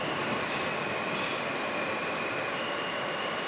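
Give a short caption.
R160 subway car running on the track, heard from inside the car: a steady rumble and rail noise with a faint high whine, getting gradually quieter.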